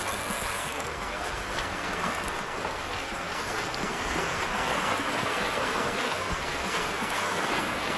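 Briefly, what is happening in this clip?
Wind rumbling on the microphone over a steady wash of sea water.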